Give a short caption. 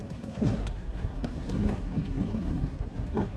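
SAME Laser 110 tractor's diesel engine running under load as it drags logs over rough ground, its note shifting a few times.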